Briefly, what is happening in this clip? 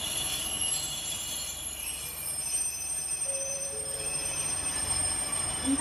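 JR Kyushu KiroShi 47 'Aru Ressha' diesel railcars approaching and running past at close range.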